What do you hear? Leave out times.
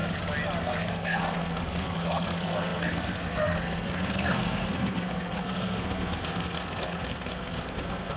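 Drag race car's engine idling steadily and loudly, holding a constant low pitch.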